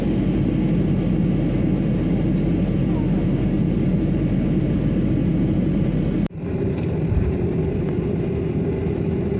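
Airliner cabin noise: the steady rush of jet engines and airflow heard from inside the passenger cabin during the descent. About two-thirds of the way in it cuts off suddenly and gives way to a different steady engine noise with a held hum as the aircraft moves on the ground after landing.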